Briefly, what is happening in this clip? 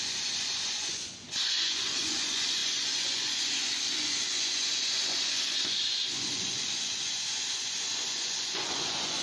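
CNC plasma cutter's torch cutting thin sheet metal.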